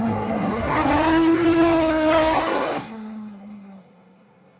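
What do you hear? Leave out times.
Rally car engine at full throttle passing close by on a special stage.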